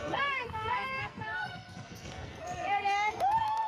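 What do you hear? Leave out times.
Basketball game sounds on a hardwood gym floor.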